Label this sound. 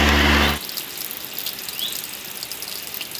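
car engine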